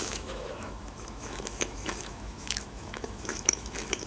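Close-miked bite into a crisp pastry dessert, a sharp crunch at the start, followed by chewing with many small crackly crunches and mouth clicks.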